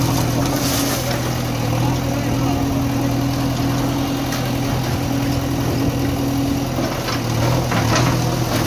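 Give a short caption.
A JCB backhoe loader's diesel engine running steadily while its arm knocks down brick and concrete walls.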